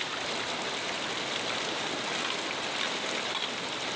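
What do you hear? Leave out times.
Steady, faint hiss of water.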